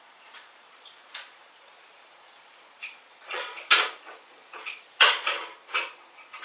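Metal parts clinking and knocking as a small bracket is worked into place on a motorcycle. It is quiet at first, then about three seconds in comes a run of irregular sharp clicks and clanks, two of them louder than the rest.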